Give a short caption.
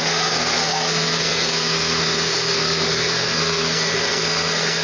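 HH-CNC-85-4TA CNC linear profiling machine running, its motors giving a steady hum and its abrasive belts sanding the edge of a curved wooden part with a constant hiss.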